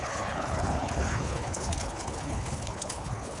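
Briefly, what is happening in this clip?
Wind rushing over the microphone and bicycle tyres running on asphalt, a steady rumbling noise with road traffic in the background and a few sharp clicks scattered through it.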